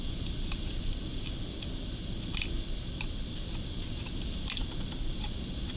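A few soft, scattered clicks of a metal loom-knitting hook against the pegs of a wooden sock loom as loops are lifted over, the clearest about two and a half and four and a half seconds in, over a steady low background rumble.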